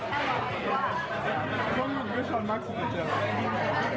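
Babble of many people talking at once in a packed restaurant dining room: overlapping voices run on without a break.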